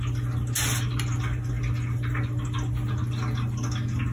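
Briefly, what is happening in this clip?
A wet paintbrush brushing faintly over paper, broken by a few sharp clinks of the brush against the glass water jar.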